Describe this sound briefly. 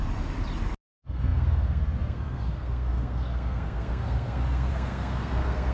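Steady running noise of a moving vehicle: a low motor hum that shifts slowly in pitch over a rumble.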